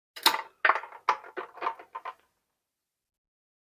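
Glass quart canning jars knocking and clinking against each other and the aluminium pressure canner as a jar is set down inside, about seven knocks in two seconds, the first the loudest.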